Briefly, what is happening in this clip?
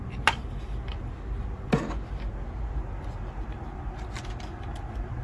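LEGO bricks clicking and rattling lightly as a built model is handled.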